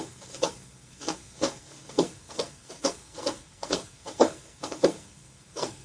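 A pet plucking at the carpet: short, even scratchy plucks, two to three a second.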